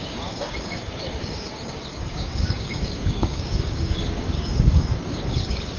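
Outdoor ambience: small birds chirping over and over in the background, with low gusts of wind rumbling on the microphone, stronger in the second half.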